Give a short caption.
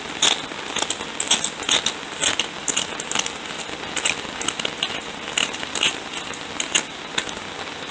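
A cat chewing a raw Cornish hen leg, its teeth crunching through bone and meat in irregular, separate crunches.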